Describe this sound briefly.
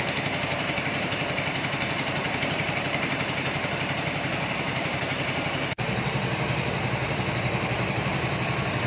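Small engine of a cart-mounted pressure washer running steadily with a fast, even pulse.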